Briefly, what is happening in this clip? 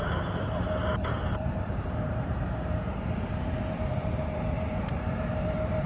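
Airplane engines running steadily at an airfield, with a constant tone held through the engine noise.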